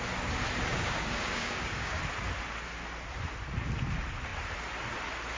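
Steady rush of wind and sea on the open deck of a sailing catamaran under way, with wind buffeting the microphone.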